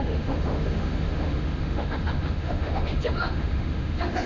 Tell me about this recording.
in the Park, Several older people taking pictures, air conditioning Sound